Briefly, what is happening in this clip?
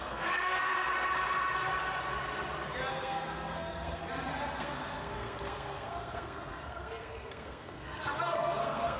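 Badminton play in an echoing indoor hall: a series of sharp, irregular racket strikes on the shuttlecock.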